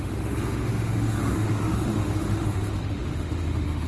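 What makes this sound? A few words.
monster truck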